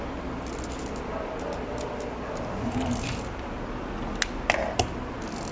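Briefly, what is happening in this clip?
Scattered light clicks and taps of plastic LEGO Technic parts being handled on a table, over a faint steady background hiss.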